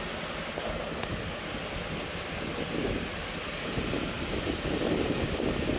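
Water jets from an undercarriage washer's row of nozzles spraying up against a brush truck's underside and wheels: a steady hissing splash of water on metal and wet pavement, getting somewhat louder about two-thirds of the way through.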